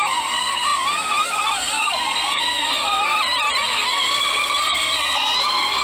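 Whine of a Peg Perego 12 V ride-on tractor's electric motors and plastic gearboxes running in first gear, its pitch wavering up and down as it drives over uneven grass.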